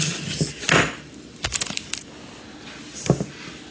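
Fingers tapping and knocking on a paper bowl of frozen ice: a sharp knock about a second in, a few light clicks, then another knock near the end.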